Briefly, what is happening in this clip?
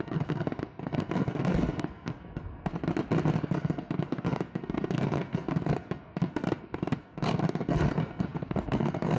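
Daytime aerial fireworks: a dense, continuous run of rapid bangs and crackling reports from shells bursting overhead, with no real pause.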